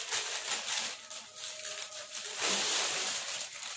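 Clear plastic packaging bag crinkling and rustling as it is handled and pulled off a folded garment.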